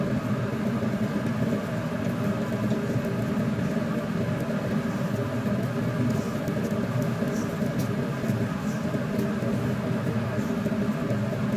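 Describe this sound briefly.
A steady mechanical drone, even and unbroken, with a few faint light clicks.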